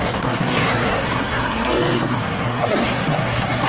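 Pool water splashing and lapping as a child swims close by, with a few brief faint voices about halfway through.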